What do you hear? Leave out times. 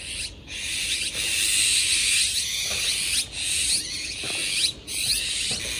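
Azure-winged magpies calling harshly.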